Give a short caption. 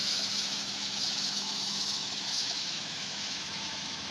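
High-speed maize sheller running under load, its 16 hp engine driving the shelling drum as cobs are fed through: a steady low engine hum under a dense, rushing rattle of cobs and kernels passing through the machine.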